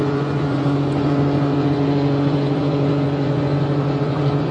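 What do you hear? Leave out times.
Car engine and road noise heard from inside the cabin at highway speed: a steady engine drone over tyre rumble.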